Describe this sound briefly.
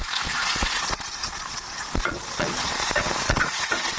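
Curry frying and sizzling in a pan, with a spatula stirring and scraping against the pan in many short clicks.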